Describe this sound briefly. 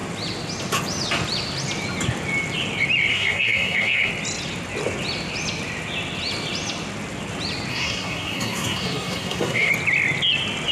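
A metal spoon stirring onion-tomato masala in a steel pot, scraping and clinking against the pot now and then.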